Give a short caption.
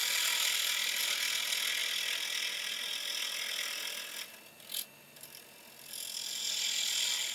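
Carbide turning tool cutting a palo santo pen blank spinning on a wood lathe.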